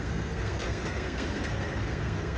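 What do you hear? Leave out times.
R188 subway trains running on elevated steel track: a steady heavy rumble of wheels on rail with a rattle of clicks.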